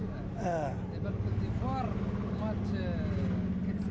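A vehicle engine running steadily close by, a constant low hum, with a man's voice breaking in with short vocal sounds a few times.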